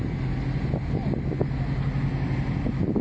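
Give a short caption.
Crawler crane's diesel engine running steadily with a constant low drone, with wind buffeting the microphone.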